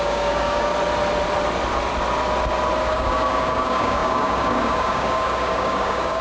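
Electric motor of a BMW C1-E scooter whining steadily as it rides, its pitch creeping slowly upward as it gathers speed, over a hiss of road and wind noise.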